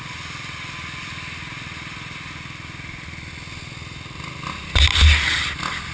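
Dirt bike engine idling low and steady. About four and a half seconds in, loud knocks and rubbing as a gloved hand handles the camera.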